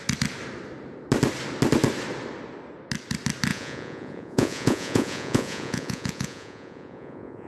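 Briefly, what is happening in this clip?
A 309-shot consumer firework cake firing.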